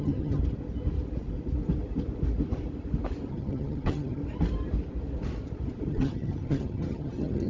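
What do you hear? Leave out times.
Passenger train coach rolling slowly out of a station, heard at its open doorway: a steady low rumble of the running gear with frequent, irregular clicks and knocks of the wheels on the rails.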